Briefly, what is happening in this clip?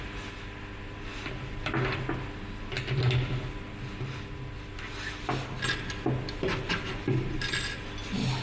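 Irregular metallic clinks and knocks from handling a laser-marker rotary attachment: the chuck key working the three-jaw chuck and aluminium tailstock parts being adjusted, with a few dull thumps of parts set down on the table.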